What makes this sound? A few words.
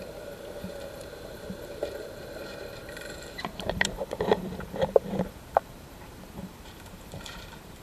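pool vacuum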